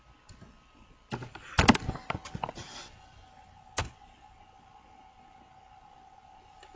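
Computer keyboard keys typed in a quick burst of clicks, followed about a second later by a single louder click.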